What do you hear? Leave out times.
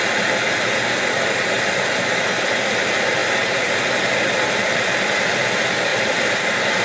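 Handheld gas torch burning with a steady hiss, its flame held on an aluminium wastegate part to loosen the threadlocker on its thread.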